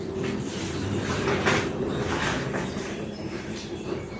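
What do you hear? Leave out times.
Pliers and metal clicking and knocking against the stuck oil dipstick of a 1984 Honda XL125S engine, whose O-ring is stuck.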